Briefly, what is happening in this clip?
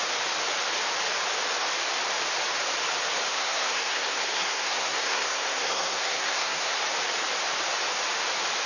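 Waterfall: water falling and splashing onto rock and a pool, a steady, even hiss with little low rumble.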